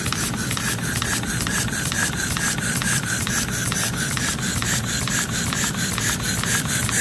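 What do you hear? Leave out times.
Small four-column reversing model steam engine running steadily on low pressure, about 2.5 to 3 pounds, with a fast, even beat of exhaust puffs and light mechanical rubbing. It is freshly run in and oiled.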